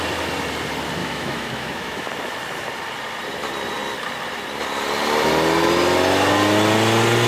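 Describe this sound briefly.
A vehicle's engine under way on a descending mountain road, with two rising surges of acceleration.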